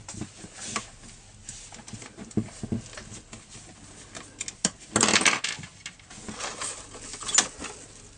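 Metal clicks and clatter of hand tools and parts as a clamp screw is undone and a string trimmer's metal clutch bell housing is worked loose from its drive-shaft tube, with a louder burst of metallic rattling about five and a half seconds in.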